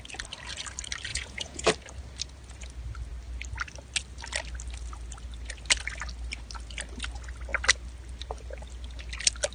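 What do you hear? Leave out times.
Hands squelching and scooping through soft wet mud, faint: scattered wet smacks and clicks with short sloshing stretches, irregular throughout.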